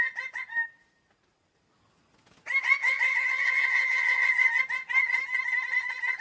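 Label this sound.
bird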